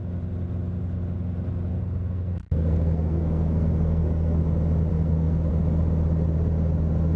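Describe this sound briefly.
Single-engine light aircraft's four-cylinder Lycoming piston engine and propeller droning steadily in flight, heard inside the cockpit.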